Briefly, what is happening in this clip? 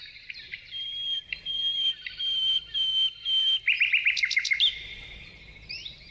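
Songbirds singing.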